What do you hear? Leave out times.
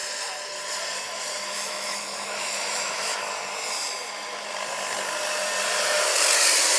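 Electric drive of a large-scale Vario SA-341/342 Gazelle model helicopter in flight.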